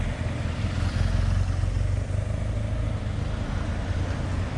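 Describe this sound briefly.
Road vehicle engines running on a mountain road.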